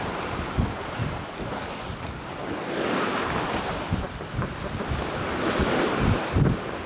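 Sailboat bow slicing through choppy sea: rushing water along the hull, with wind buffeting the microphone in low thuds, and a wave breaking into spray over the bow about halfway through.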